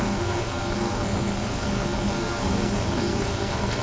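A steady low electrical hum, like mains hum, holding unchanged throughout with no other distinct sound.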